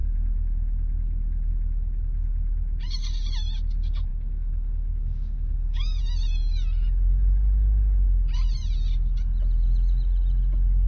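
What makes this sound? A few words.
animal call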